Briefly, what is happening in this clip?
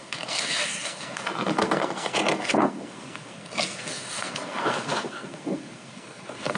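Pages of a paperback colouring book of sturdy, medium-weight paper being turned one after another.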